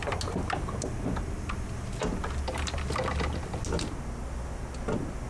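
Sparse, irregular light metallic clicks and taps as a DOHC cam carrier with its cam gears is handled and pressed down onto the cylinder head by hand. It won't seat because it is resting on the lifters.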